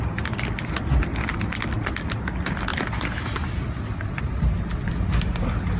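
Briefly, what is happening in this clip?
Steady low rumble of outdoor background noise, like distant traffic.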